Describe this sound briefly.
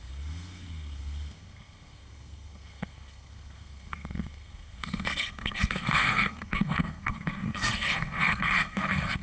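Off-road Jeep's engine revving up and down at low speed.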